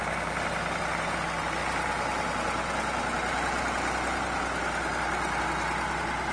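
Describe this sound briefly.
A 1970 Case 970 tractor's engine runs steadily as the tractor drives on gravel.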